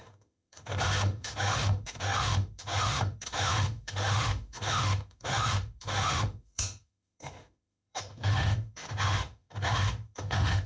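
A round chainsaw file is rasping across the cutters of a saw chain held in a vise, in even strokes about two a second. A sharp click comes just past the middle, then the strokes stop for about a second and resume. The file is getting dull and needs pressure to cut.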